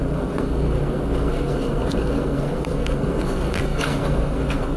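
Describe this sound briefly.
Mercedes-Benz Citaro G C2 articulated city bus standing with its engine idling, a steady low hum with occasional light clicks.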